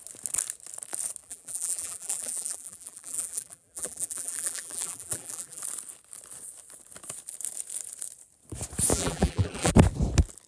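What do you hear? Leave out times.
Clear plastic wrapping being torn and crinkled off a DVD case, in spells of rustling with short pauses between.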